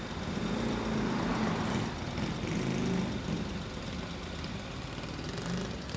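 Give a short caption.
Yamaha DragStar 400's air-cooled V-twin running through an aftermarket 'machine-gun' muffler while moving at low speed in traffic.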